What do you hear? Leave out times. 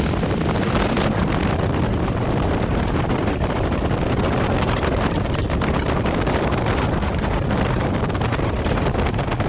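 Heavy wind buffeting the microphone held outside a moving Class S11 diesel multiple unit, over the train's steady running noise.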